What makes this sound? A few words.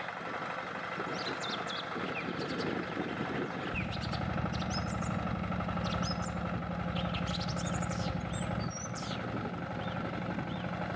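birds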